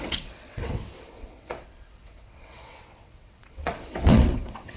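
Old white panelled wooden door being handled and opened: a few light knocks and clicks from the knob and latch, then a sharp, louder knock with a low thud about four seconds in.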